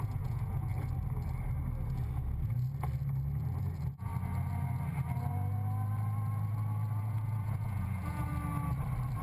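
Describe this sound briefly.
Off-road vehicle engine running while driving on a dirt and gravel road: a steady low drone, with a whine that rises and falls as speed changes.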